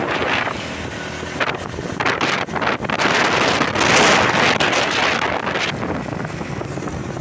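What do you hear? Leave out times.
Engine of the vehicle carrying the microphone running steadily with road noise, and gusts of wind buffet the microphone again and again.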